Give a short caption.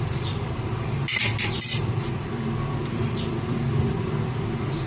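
Kitchen knife chopping through a bundle of green beans onto a plastic cutting board.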